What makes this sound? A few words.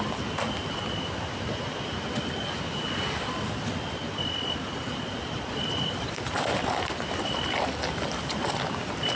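footsteps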